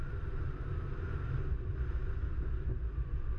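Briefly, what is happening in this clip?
SUV driving along a road.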